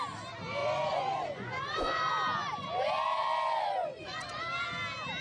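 A large group of children shouting together in repeated chanted shouts, each about a second long with short gaps between. A single sharp knock sounds about one and a half seconds in.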